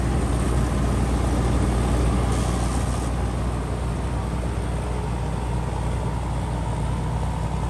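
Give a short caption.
Rice combine harvester running steadily under load as it cuts and threshes dry rice.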